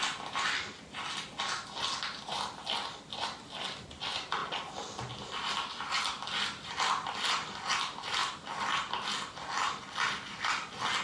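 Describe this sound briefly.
Manual toothbrush scrubbing teeth close to the microphone.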